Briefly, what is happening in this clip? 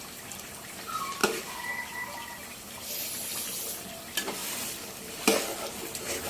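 Aluminium cookware and a metal utensil knocking and scraping, with a brief metallic ring after the first knock, over the faint sizzle of the chicken curry cooking in the pot.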